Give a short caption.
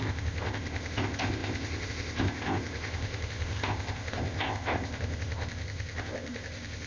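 Matador ME220 crawler excavator's diesel engine running steadily under working load as it digs and dumps soil, with several short knocks and clanks scattered through.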